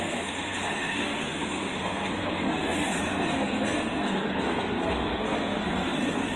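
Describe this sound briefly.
Freight cars rolling past close by: steel wheels running on the rails.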